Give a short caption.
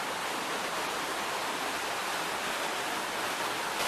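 Running water of a creek and a small waterfall pouring into a rock pool, a steady rushing hiss.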